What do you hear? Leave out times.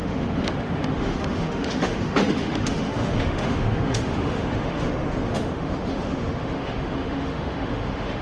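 Wind rushing over the microphone of a moving head-mounted action camera, with rumble from riding over pavement.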